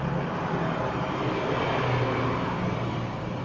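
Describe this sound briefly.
A motor vehicle passing by.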